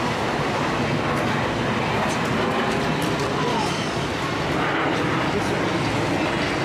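Steady city street noise: a constant rumble of traffic, with faint voices of people nearby.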